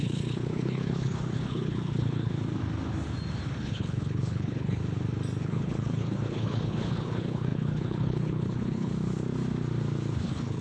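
Motorcycle engine running steadily at cruising speed, heard from the passenger's seat while riding, with road noise.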